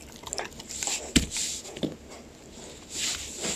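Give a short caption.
White shepherd puppy chewing a dried beef Achilles tendon, with irregular crunching and gnawing clicks as its teeth work the hard chew.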